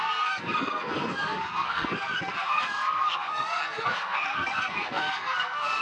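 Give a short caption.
A large flock of domestic geese honking without a break, many calls overlapping into a loud, continuous clamour.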